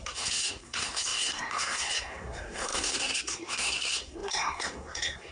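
A kitchen knife blade scraping a slate pencil bar in a series of short, rasping strokes, shaving powder off the bar.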